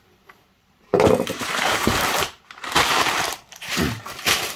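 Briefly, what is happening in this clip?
Crumpled newspaper packing rustling and crinkling as hands dig through it in a cardboard shipping box.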